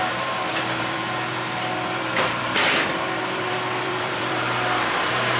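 Skid steer engine running steadily, with a couple of short knocks about two seconds in.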